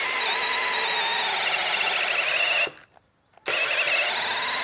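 DCK KDJZ03-13 cordless brushless drill in second gear boring a 19 mm auger bit into meranti hardwood: the motor's whine sags and wavers under the load, stops a little under three seconds in, then starts again under a second later and keeps drilling. This is the loss of power under load that the driller notes, though the drill still carries on.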